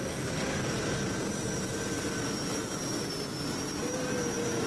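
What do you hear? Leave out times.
Tractor-pulling machine running flat out under load.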